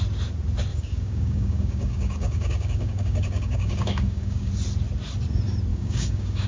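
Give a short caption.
Colored pencil scratching on paper as an area is colored in, with a dog panting and a low hum that comes and goes.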